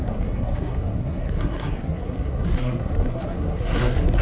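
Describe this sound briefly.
Steady low engine and road rumble heard from inside a moving vehicle.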